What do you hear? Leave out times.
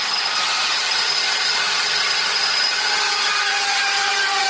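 Compact router running at full speed with a bearing-guided round-over bit, cutting a radius along the edge of a high-density polyethylene board. A steady high whine whose pitch sags a little now and then as the bit takes the cut.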